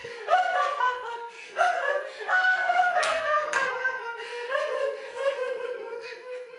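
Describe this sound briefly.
An actor's voice making drawn-out wordless vocal sounds that bend up and down, ending in a wavering held tone, with a few sharp claps or slaps.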